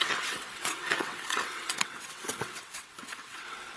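Footsteps on loose rock and gravel, an irregular run of short scuffs and clicks, a couple to the second.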